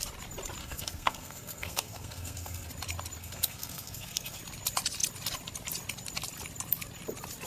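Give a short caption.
Close-miked eating: wet chewing and mouth clicks, with a hand squishing curry-soaked fried rice and handling chicken and egg.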